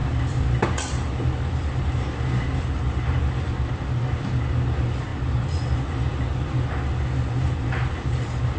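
A metal spatula scraping and tapping against a wok a few times during stir-frying, a couple of scrapes about half a second in and two more near the end, over a steady low rumble from the stove.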